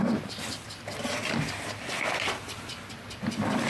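Plastic toy train of stacking blocks being pushed, its plastic wheels and blocks rattling and scraping in short, irregular bursts, with a brief squeak about two seconds in.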